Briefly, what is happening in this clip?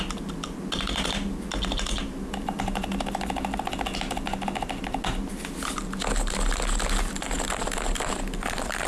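Typing on a Realforce R1 87U Topre keyboard with 55 g rubber domes and lubed sliders in a Botanforce Lite housing: a steady run of soft, muted keystrokes with a few short pauses.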